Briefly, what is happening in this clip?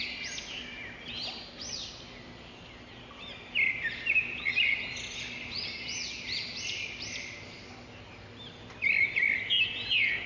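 Songbirds chirping and singing.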